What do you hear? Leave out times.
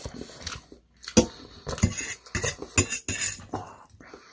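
Close-up eating sounds.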